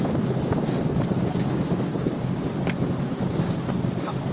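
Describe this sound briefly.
Motorized outrigger boat's engine running steadily as the boat moves through choppy water, with wind buffeting the microphone and water rushing along the hull.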